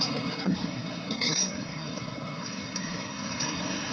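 Metal tool clinks as a spark plug socket wrench is worked loose and the spark plug is drawn out of a two-stroke motorcycle engine: a few light clicks, a single knock about two thirds of a second in, and a short burst of bright clinks about one and a half seconds in.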